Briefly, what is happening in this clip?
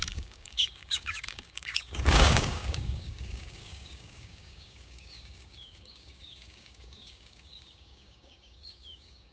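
A feeding flock of red-billed queleas chirps in short, rapid, high calls.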